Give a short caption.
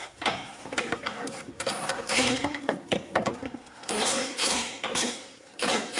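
A Milwaukee Fuel cordless impact wrench hammers in dense, irregular bursts on a Dodge Ram's torque converter bolts, with brief high squeals.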